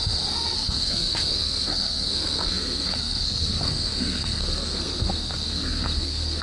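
A steady high-pitched drone of insects, with irregular short footsteps on the ground while walking.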